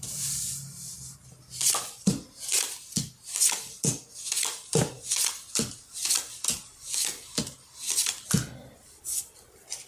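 Tarot cards being dealt one by one from a hand-held deck onto a cloth-covered table, each landing with a sharp snap, about two or three a second, after a soft rustle of the cards at the start.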